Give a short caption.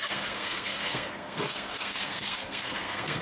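A hand rubbing dish soap into the wet, matted pile of a shaggy faux-fur rug: a run of soft, uneven rubbing and squishing strokes.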